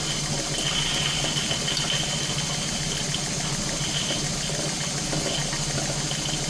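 Stuart S50 model steam mill engine running slowly and quietly on steam from a gas-fired Stuart 501 boiler. Its exhaust steam gurgles into the chuff pot over a steady low hum.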